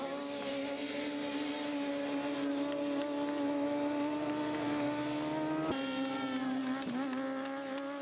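Motorcycle engine held at high, steady revs during a wheelie, a steady high-pitched drone. The pitch drops suddenly about five and a half seconds in, then holds steady again.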